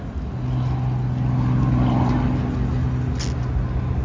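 An engine hums steadily at one pitch over a low rumble, with a short sharp click about three and a half seconds in.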